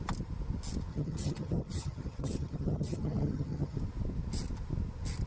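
Socket ratchet clicking as the intake manifold spacer bolts are lightly snugged down: short single clicks about every half second, pausing for a moment midway, over a steady low rushing background.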